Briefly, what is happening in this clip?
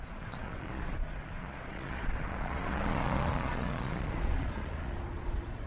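Cars passing on a town street.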